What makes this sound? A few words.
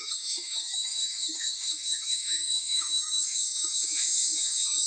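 cicada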